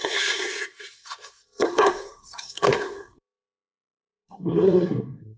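Small magnetic balls being handled: a rattling shuffle, then sharp clicks as balls snap together about one and a half and two and a half seconds in, and a softer rattle near the end.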